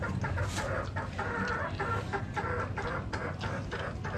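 Chickens clucking, mixed with a string of short crisp clicks from a dog crunching dry kibble off a concrete floor.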